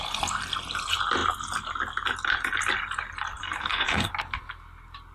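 Orange juice poured in a thin stream into a tall glass of ice cubes: a splashing pour with many small clicks of ice knocking against the glass. The pour stops a little over five seconds in.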